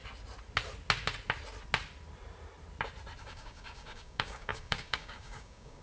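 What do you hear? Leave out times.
Chalk writing on a blackboard: a string of short taps and scratchy strokes as letters and symbols go down.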